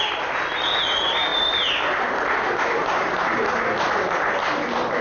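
Audience applauding an award winner, a dense clatter of many hands clapping, with a high whistle rising and falling above it during the first two seconds.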